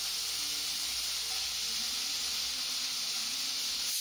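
Diced raw potato sizzling in hot oil in a frying pan, a steady hiss: the potatoes have just gone into the heated oil to start frying.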